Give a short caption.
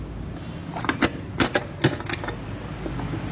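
Sharp, irregular metallic clicks and clanks of tools, bolts and the casing as a Honda scooter's CVT cover is unbolted and lifted off, over a low steady hum.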